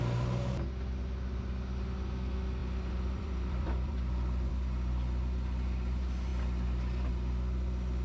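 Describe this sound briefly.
Diesel engines of a JCB backhoe loader and a Sonalika tractor running steadily while the backhoe loads soil into the tractor's trolley.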